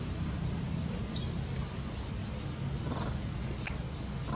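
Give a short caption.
A long-tailed macaque making a few faint, short grunting calls over a steady low rumble.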